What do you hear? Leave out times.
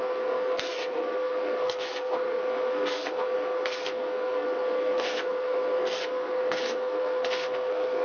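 Wire-feed (MIG) welder arc crackling and spitting steadily as a steel body reinforcement is welded in, over a steady hum.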